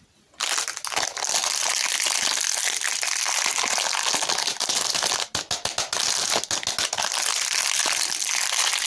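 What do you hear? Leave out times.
Crinkling and tearing of plastic candy wrappers as a lollipop is unwrapped by hand, in long stretches broken by short pauses.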